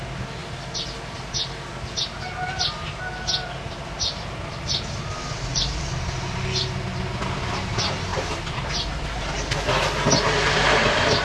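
Small crawler bulldozer's diesel engine running steadily, with a regular sharp clank from its tracks about every two-thirds of a second. A louder rush of noise comes up near the end.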